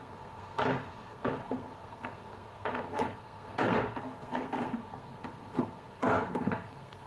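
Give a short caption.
Plastic bottom tray of a combi boiler being fitted back onto the casing: scattered plastic knocks and clicks.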